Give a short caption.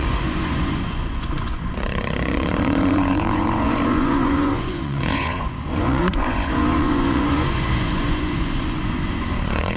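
Motocross bike engine revving up and down over and over as it is ridden around a dirt track, heard from a helmet-mounted camera, with a few sharp knocks along the way.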